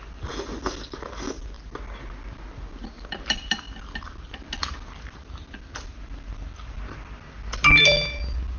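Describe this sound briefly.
Close-up mouth sounds of chewing braised baby octopus, with a few small clicks.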